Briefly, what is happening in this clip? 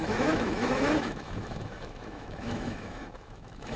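Arrma Mojave 6S RC truck's brushless electric motor whining, its pitch rising and falling over and over as the throttle is worked, with tyre and chassis noise from rough ground.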